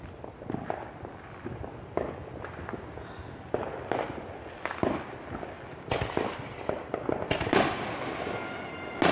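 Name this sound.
fireworks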